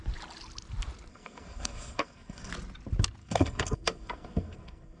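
Irregular knocks, thumps and sharp clicks of a hooked bass being hand-lined and brought aboard a bass boat, busiest from about two to four and a half seconds in.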